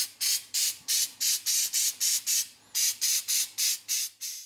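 Aerosol can of texture bed-liner spray fired in short, quick hisses, about four a second with a brief pause in the middle, stopping suddenly near the end. The sprays are dabbed on to leave a textured, speckled coat.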